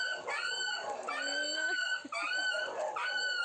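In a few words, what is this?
dog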